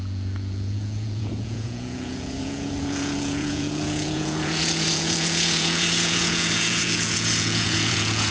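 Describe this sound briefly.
Zenair 601 light aircraft's engine and propeller running at a steady low throttle while taxiing.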